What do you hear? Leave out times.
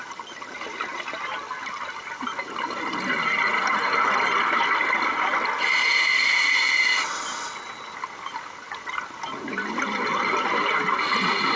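Scuba diver breathing through a regulator, heard underwater.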